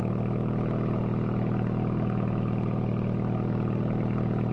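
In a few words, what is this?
car engine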